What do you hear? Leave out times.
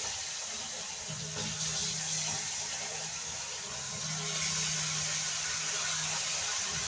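Pieces of beef kidney going into hot oil in a frying pan, sizzling.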